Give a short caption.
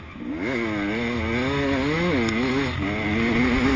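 Dirt bike engine heard close up from the camera bike, revving up and down through the gears as it rides.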